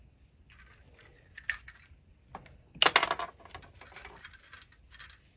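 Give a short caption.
Small clicks, taps and scrapes as oil burner parts and hand tools are handled.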